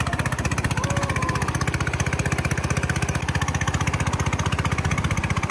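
Motorboat engine running steadily at cruising speed, a rapid, even putter, as the boat is under way.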